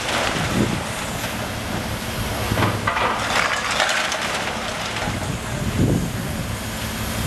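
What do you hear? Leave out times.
High-reach demolition excavator working on a brick building: its diesel engine runs steadily while brick and debris crunch and tumble, with several stretches of louder rustling noise.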